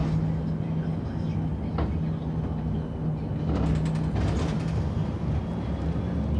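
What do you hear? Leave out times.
Steady low drone of a coach's engine and road noise heard from inside the passenger cabin.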